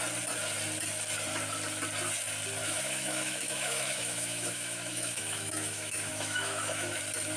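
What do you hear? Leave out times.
Chopped onions sizzling in hot oil in a pressure cooker.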